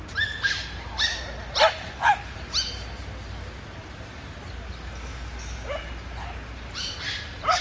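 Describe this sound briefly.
Small dogs barking and yipping in play.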